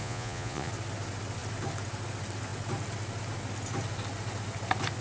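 Steady crackling sizzle of egg-and-lentil pakoras deep-frying in hot oil, over a constant low hum, with a few light clicks near the end.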